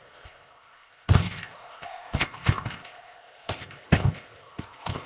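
Muzzleloading black-powder muskets firing along a line of shooters: after a brief lull, a loud report about a second in, then a ragged string of shots at irregular intervals, some near and loud, others fainter down the line.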